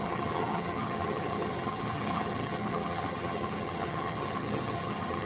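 LG Direct Drive front-loading washing machine humming steadily with rushing water, from its drain pump or water inlet valve rather than the drum. The hum cuts in abruptly just before and cuts off near the end.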